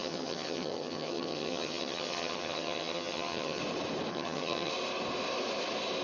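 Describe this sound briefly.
Boeing 767-400's twin jet engines at taxi power as the airliner rolls along the taxiway: a steady rumble with a high whine.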